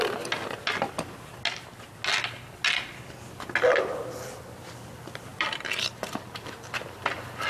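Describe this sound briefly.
Hockey stick and puck or ball on pavement: irregular sharp clacks of stick strikes and shots.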